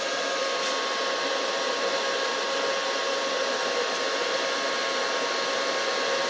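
Cooling fan of a switched-on Elektrolite QX-220 inverter welding machine running steadily: an even whirr with a thin, steady hum through it, the machine idling with no arc struck.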